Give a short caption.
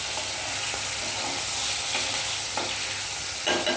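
Green chillies and cumin seeds sizzling in hot ghee in a kadhai, stirred with a flat spatula that scrapes over the pan. There is a steady hiss of frying.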